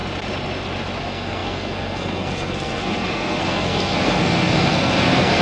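Freightliner Cascadia semi truck's diesel engine heard from inside the cab, running low and steady as the truck creeps forward pulling a loaded tanker trailer. About three and a half seconds in, the engine note gets louder and a little higher as it pulls away.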